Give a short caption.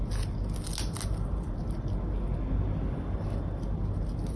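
Crisp lettuce leaves crackling as they are snapped apart and pressed onto a sandwich.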